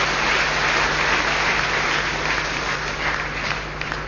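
Crowd applauding after a point, the clapping dying away toward the end.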